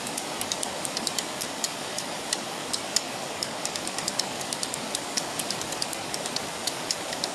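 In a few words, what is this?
drumsticks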